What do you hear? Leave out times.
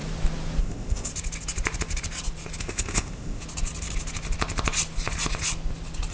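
Pressed eyeshadow being scraped and crushed in its palette pans with a small tool: dry, gritty scratching in bouts with short pauses. A faint steady hum sits underneath.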